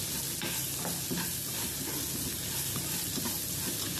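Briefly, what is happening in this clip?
Chopped onions, green chillies and cashews sizzling in hot oil in a nonstick kadai while a plastic spatula stirs and turns them, a steady frying hiss with occasional sharp taps and scrapes of the spatula on the pan.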